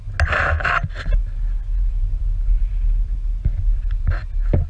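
Wind buffeting a small camera's microphone at the top of a sailboat mast: a steady low rumble, a rush of noise about half a second in, and a few sharp knocks near the end.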